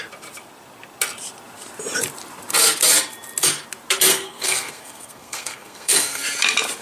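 Steel return spring of a motorcycle centre stand and a screwdriver shaft clinking and scraping as the spring is stretched and hooked onto its mount. Irregular sharp metallic clicks, the loudest about three seconds in and again about six seconds in.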